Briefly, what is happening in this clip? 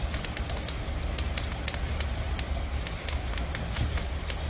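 Prairie dogs nibbling dry unsalted noodle sticks: quick, irregular crunchy clicks in clusters, over a steady low hum.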